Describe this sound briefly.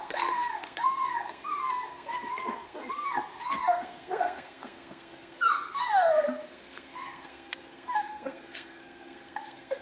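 German shorthaired pointer puppies whining and yipping, in quick runs of short high squeals with a few longer whines that slide down in pitch.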